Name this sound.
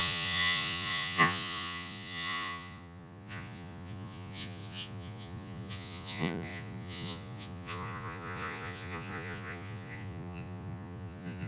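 pouring food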